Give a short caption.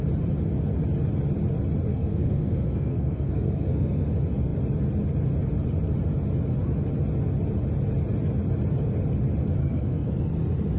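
Loud, steady low rumble heard inside the cabin of a Boeing 777 beside its failed Pratt & Whitney PW4000 engine, which is on fire after an in-flight failure with its cowling torn away, mixed with the rush of air past the fuselage.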